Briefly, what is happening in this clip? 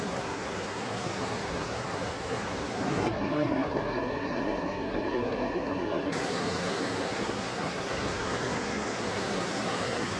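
Fast whitewater rapids rushing through a narrow rock gorge, a steady loud rush of water.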